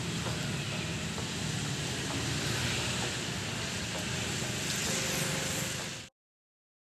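Steady road and traffic noise from riding through city streets at night, with a strong low engine and tyre rumble. It cuts off suddenly a little over five and a half seconds in.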